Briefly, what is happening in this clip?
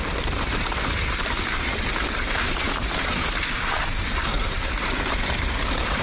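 Wind buffeting the action camera's microphone as a mountain bike rides a dirt trail at speed, with the tyres rolling over the ground and the bike rattling in scattered clicks.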